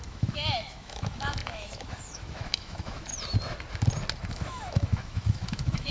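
A horse cantering and jumping on a soft arena surface: dull hoofbeats in uneven groups. Short whistled bird calls sound above them.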